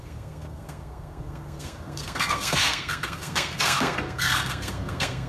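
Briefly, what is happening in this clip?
Plastic front grille of a Dodge Journey being pushed into place by hand.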